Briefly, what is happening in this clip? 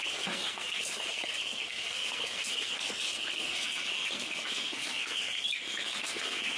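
A large flock of ten-day-old chicks peeping all together in a dense, steady chorus.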